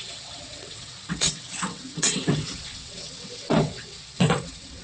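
Spiced masala and fried potatoes sizzling in a metal kadai as they are sautéed, with a spatula knocking and scraping against the pan four times.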